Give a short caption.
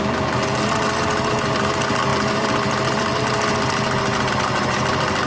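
Singer 403A sewing machine stitching a straight stitch at a short stitch length.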